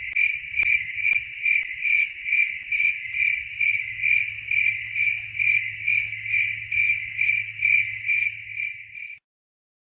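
Cricket chirping steadily, about two and a half evenly spaced chirps a second, cutting off suddenly near the end.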